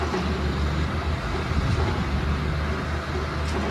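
GR215 motor grader's diesel engine running steadily as the machine grades rocky ground: a continuous low drone with no change in pitch.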